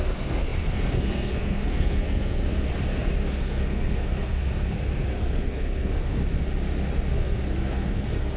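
Riding noise from a motorbike moving along a city street: a steady mix of engine and road noise, with wind rumbling on the microphone.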